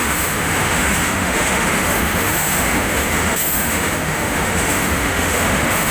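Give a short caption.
A long goods train of covered wagons rolling past: a steady rumble and clatter of wheels over the rails, with a thin high wheel squeal at times.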